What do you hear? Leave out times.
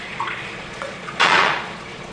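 Cooking cream poured from a glass into a hot pot of sautéed shrimp and onion, which sizzles steadily.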